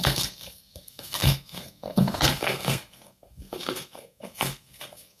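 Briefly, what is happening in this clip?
Kitchen knife mincing peeled garlic cloves on a wooden cutting board.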